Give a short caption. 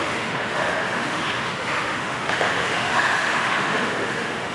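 Ice hockey play: a steady rush of skates on the ice, with a few short clacks of sticks and puck.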